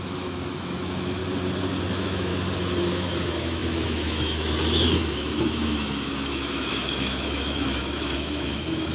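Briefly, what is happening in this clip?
Road traffic on a wet road: a fuel tanker truck's diesel engine running steadily under load, with tyres hissing on the wet asphalt as vehicles pass.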